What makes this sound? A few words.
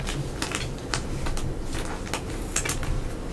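trading cards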